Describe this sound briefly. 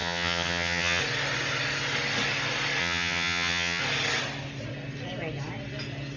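Handheld hair dryer blowing.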